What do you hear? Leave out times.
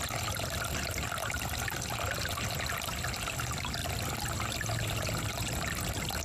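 Water pouring steadily from a bamboo spout onto wet rocks, a continuous trickle and patter of small splashes into a shallow stream.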